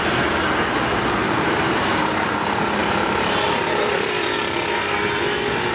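Steady road traffic noise with passing vehicles, including motorcycles.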